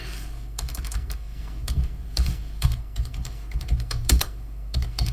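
Typing on a computer keyboard: a run of irregular key clicks, including arrow and backspace presses.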